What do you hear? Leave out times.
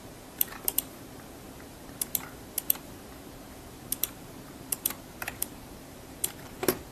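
Scattered, irregular clicks of a computer mouse and keyboard, often in quick pairs, over a faint steady low hum.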